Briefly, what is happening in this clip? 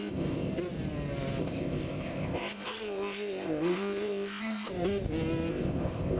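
Yamaha YZ125 two-stroke motocross engine under hard riding, heard close up from on the bike: it revs up, drops off sharply and revs up again many times as the rider shifts and rolls off for corners.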